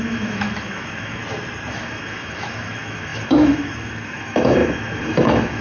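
Three sharp clinks about a second apart: a glass lid knocking against the rim of a metal cooking pot as it is set on.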